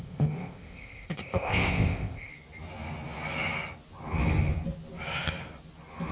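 A man breathing softly close to a microphone, with a breath every second or two. There are two faint clicks.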